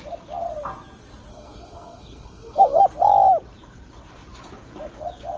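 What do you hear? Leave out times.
Spotted dove cooing.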